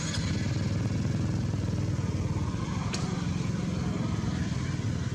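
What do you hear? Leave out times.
A motor vehicle engine running steadily nearby, a loud low drone.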